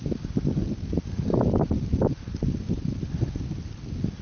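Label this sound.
wind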